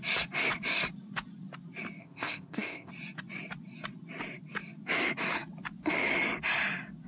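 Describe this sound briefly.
A young woman panting out of breath with quick, gasping breaths.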